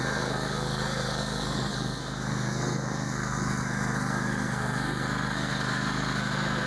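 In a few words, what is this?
garden tractor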